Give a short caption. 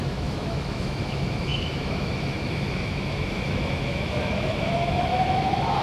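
Downtown Line MRT train pulling out of the station: a steady low rumble and hum.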